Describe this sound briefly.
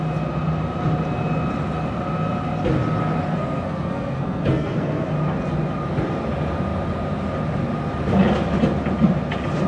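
Hitachi Zaxis 350 LCN crawler excavator working.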